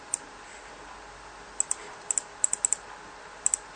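Computer mouse clicking about a dozen times, many clicks in quick pairs and clustered near the middle, faint over a quiet room background.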